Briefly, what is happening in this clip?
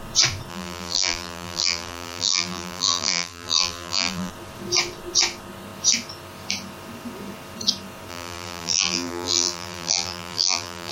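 Small scissors snipping through yarn as a pom-pom animal is trimmed down.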